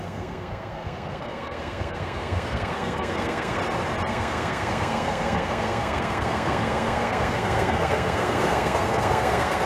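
Electric commuter trains running past on a multi-track line: a JR E235-series Yamanote Line set on the far track, then an E233-series Saikyo Line set on the nearer track. The noise of wheels on rail and traction motors builds steadily as the nearer train draws close.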